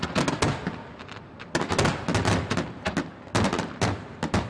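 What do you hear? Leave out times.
Japanese star mine fireworks barrage: many aerial shells bursting in rapid volleys, sharp bangs bunched close together, each trailing a low rumble.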